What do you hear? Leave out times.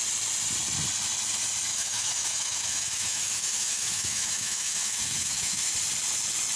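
Pressure washer jet spraying against a stone wall: a steady high hiss of water, with a steady low hum underneath.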